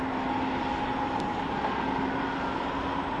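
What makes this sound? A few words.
garbage truck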